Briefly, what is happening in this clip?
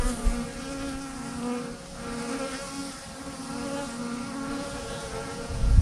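A honeybee swarm buzzing.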